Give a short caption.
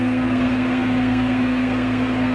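Steady engine drone heard from inside a tractor's closed cab: a constant hum that holds the same speed throughout, with no change in load.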